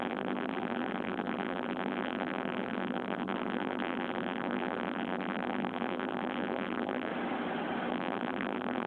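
Steady background hiss with a faint low hum underneath, unchanging throughout, with no distinct events.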